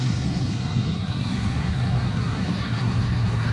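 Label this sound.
diesel locomotive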